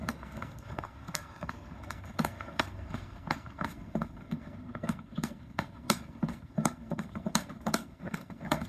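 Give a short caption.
Wooden popsicle stick stirring clear glue and water in a thin plastic tub.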